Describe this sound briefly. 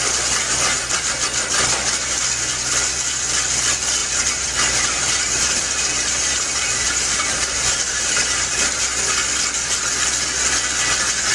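Excavator-mounted hydraulic drum cutter milling a concrete wall: a loud, steady grinding and rattling of its rotating pick drum against the concrete, over the excavator's engine running.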